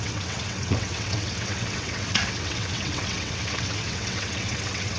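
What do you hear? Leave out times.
Chicken wings deep-frying in hot oil in a wok: a steady sizzle of bubbling oil with occasional sharp pops and crackles, the skin frying toward a deep golden crisp.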